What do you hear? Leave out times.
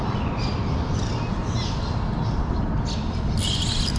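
Lake water lapping and sloshing against a kayak hull.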